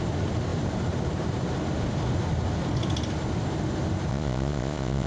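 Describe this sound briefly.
Interior of a 2020 Gillig BRT hybrid-electric city bus under way: a steady drivetrain hum and road noise with rattling from the cabin fittings.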